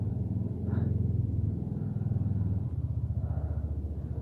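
Engine running steadily at idle, a low rumble with a fast, even pulse.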